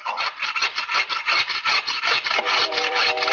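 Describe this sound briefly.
Hand bucksaw (Agawa Canyon Boreal21 folding saw) cutting through a downed log with fast, even rasping strokes.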